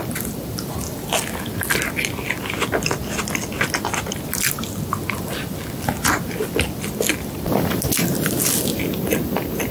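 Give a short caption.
Close-miked biting and chewing of soft cream-filled roll cake, with frequent sharp mouth clicks throughout.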